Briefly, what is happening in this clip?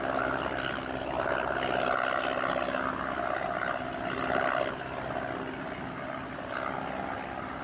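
Single-engine propeller biplane in flight, its piston engine and propeller droning steadily.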